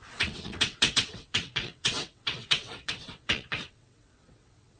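Chalk writing on a chalkboard: about a dozen quick taps and short scratches as the strokes go down, pausing about four seconds in.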